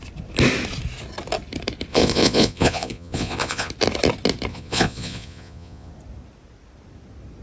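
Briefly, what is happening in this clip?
Tissue paper crinkling and rustling as it is packed into a plastic L.O.L. Surprise! capsule ball, in irregular bursts broken by a few dead-silent gaps, with sharp plastic clicks as the ball halves are pressed shut.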